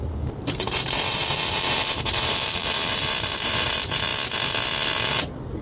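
MIG welding arc sizzling as a weld is laid on a steel nerf-bar tube, starting about half a second in and cutting off near the end, with two brief breaks in the arc.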